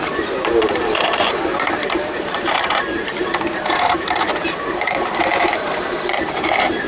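Scattered light clicks, taps and scrapes of hands handling metal and plastic parts of an opened LCD TV while its backlight driver module is being opened.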